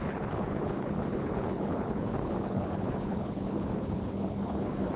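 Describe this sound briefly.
Motors and propellers of a six-rotor hexacopter (DJI E310 propulsion) droning in flight, heard from its onboard camera with heavy wind noise on the microphone.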